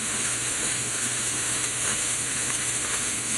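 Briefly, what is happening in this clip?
Ribeye steaks sizzling steadily as they sear in hot cast iron pans.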